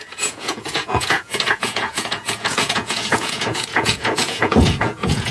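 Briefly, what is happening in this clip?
Steel parts and tools clicking and scraping in a bottle-jack press during control-arm bushing work, in irregular clusters.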